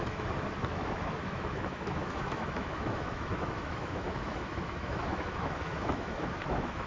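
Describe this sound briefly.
Steady wind noise on the microphone of a moving motorcycle, with the motorcycle's engine running underneath.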